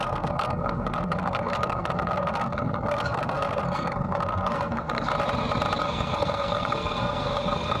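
Footplate noise in the cab of A1 Pacific steam locomotive 60163 Tornado: a loud, steady steam hiss with rapid rattling and knocking. The rattling dies away a little over halfway through as a higher hiss comes in.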